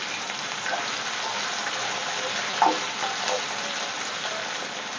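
Chopped onions and cumin seeds sizzling steadily in hot oil in a kadhai as they fry. A wooden spatula stirs them, with a few light scrapes against the pan.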